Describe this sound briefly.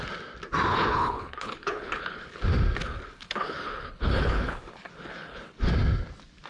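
Mountain bike riding down a dirt trail: a steady rush of tyre and wind noise with sharp knocks and rattles from the bike over bumps.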